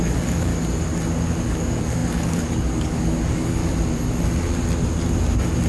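Steady drone of insect wings buzzing: Asian giant hornets beating their wings as they are caught on sticky trap paper. One short tap about five and a half seconds in.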